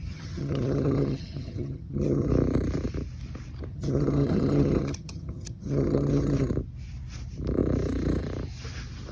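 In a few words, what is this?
cat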